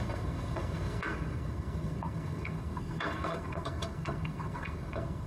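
Small scattered clicks and taps of a tool and the plastic Haldex coupling oil filter as it is hooked and pulled out of its housing, with a sharper click about half a second in and another about two and a half seconds in, over a low steady hum.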